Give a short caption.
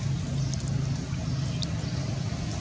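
Steady low background rumble.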